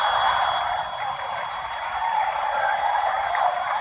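A large audience laughing and clapping, a steady crowd noise.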